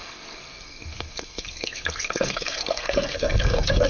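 Running water with splashing and dripping clicks, growing louder, and a steady tone that comes in about two seconds in.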